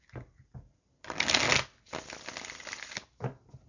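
A deck of oracle cards being shuffled by hand: a few light taps, then two longer passes of the cards against each other about a second each, the first the louder, and a last tap near the end.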